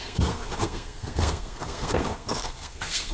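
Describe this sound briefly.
Hands working inside a car trunk: irregular light knocks, thumps and rustling as panels and trunk carpet are handled and set in place.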